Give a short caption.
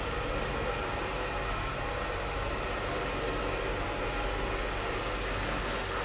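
Steady hiss of water running from a shampoo-basin hand sprayer, rinsing hair and splashing into the basin.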